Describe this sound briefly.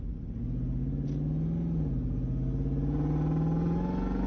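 Supercharged Toyota Tundra 5.7-litre V8 in a 4Runner accelerating hard, heard from inside the cabin.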